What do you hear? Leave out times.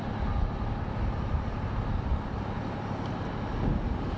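Diesel fire engine running.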